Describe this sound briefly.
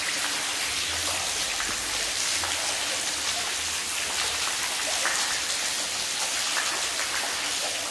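Water of the high waterfall at the grotto falling and spattering in drops like rain, a steady hiss with fine pattering.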